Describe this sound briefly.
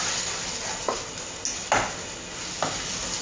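Millet risotto sizzling in a frying pan as butter is stirred through it, with a few sharp knocks of the spoon against the pan.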